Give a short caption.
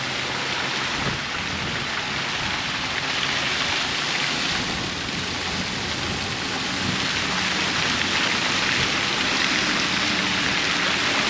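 Steady rush of splashing fountain water.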